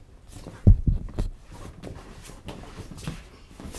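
One loud thump about a second in, then lighter knocks and footfalls as a child climbs over a padded recliner and steps toward a plastic step stool.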